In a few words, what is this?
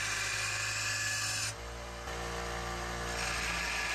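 belt grinder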